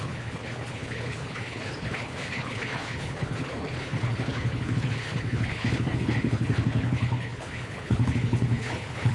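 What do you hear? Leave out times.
LG Inverter Direct Drive front-load washing machine running a wash, its drum tumbling water and suds with a low, rhythmic hum.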